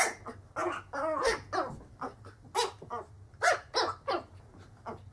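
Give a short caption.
Small fluffy puppy yapping at its own reflection in a mirror.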